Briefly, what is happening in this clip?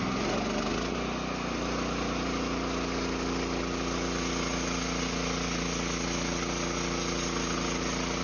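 Woodland Mills portable bandsaw mill's gas engine idling.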